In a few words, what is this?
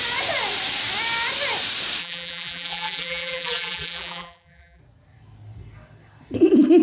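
voice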